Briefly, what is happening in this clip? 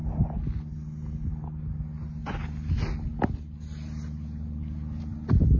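A steady low engine hum with a few sharp clicks scattered through it.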